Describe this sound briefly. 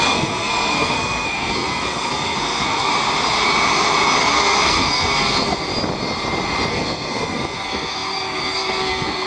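Jet airliner engines idling at low power: a steady high-pitched whine of several tones over a broad rushing noise.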